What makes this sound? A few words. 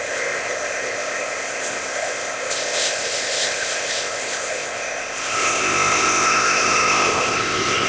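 coffee grinder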